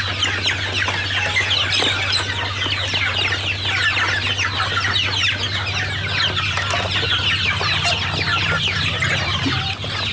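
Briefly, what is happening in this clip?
A flock of chickens clucking continuously while they peck at live black soldier fly larvae in a plastic tray, with scattered sharp pecking taps, over a steady low hum.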